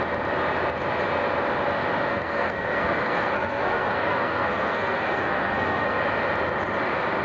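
Interior running noise of an Italo ETR 575 (Alstom AGV) high-speed train: a steady rush with a faint, steady high whine over it.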